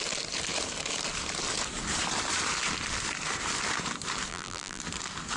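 Continuous crinkly rustling and crackling of gear being rummaged through by hand.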